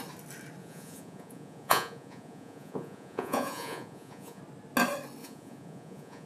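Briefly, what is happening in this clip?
Chef's knife slicing a spring onion on a wooden cutting board.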